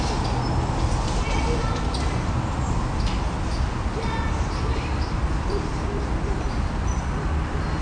leipzig lindenau, karl-heine-platz, auf der tischtennisplatte.
karl-heine-platz auf einer tischtennis-platte. vater & kind auf dem spielplatz, gitarrenmusik aus dem eckhaus schräg rüber. autos.
Leipzig, Deutschland, 31 August 2011